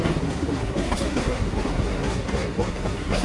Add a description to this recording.
früjahr 07 morgens abfahrt des firmen eigenen kalk transport zuges an europas grösstem kalkabbaugebiet, project: :resonanzen - neandereland soundmap nrw - sound in public spaces - in & outdoor nearfield recordings